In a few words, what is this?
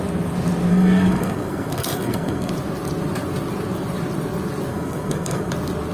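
clicks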